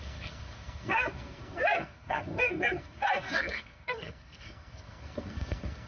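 A dog barking, a quick run of about eight short high barks between about a half and three and a half seconds in. A few soft thumps follow near the end.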